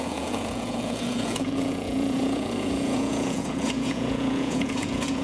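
Breville Sous Chef 16 Pro food processor motor running with a steady hum, shredding a carrot pushed through its coarse shredding disc, with a few sharp ticks in the second half.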